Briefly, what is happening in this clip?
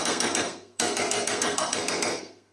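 Chasing hammer tapping a steel punch into copper sheet, five quick runs of rapid light blows with short pauses between: chasing in the relief of a copper repoussé picture.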